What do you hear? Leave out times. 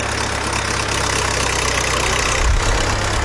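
International Harvester 574 tractor engine running steadily at idle, started to try out its newly replaced clutch.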